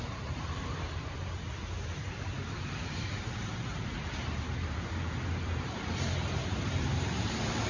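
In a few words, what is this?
traffic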